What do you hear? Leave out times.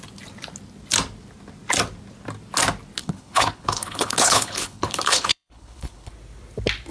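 Thick slime being squished, with two loud wet squelching stretches early on.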